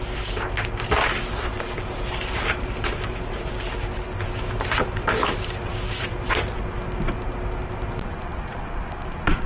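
Paper rustling and crinkling as a flyer and loose papers are handled, in a run of swishes and small taps, then one sharp click or knock near the end, over a steady low hum.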